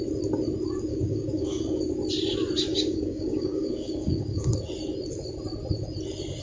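Small birds chirping off and on, the busiest about two seconds in and near the end, with an insect's thin, high, wavering trill running throughout. Under them sits a steady low hum.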